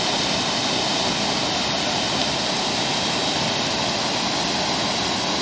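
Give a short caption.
Steady rush of water pouring over a small mill-dam spillway into the stream below.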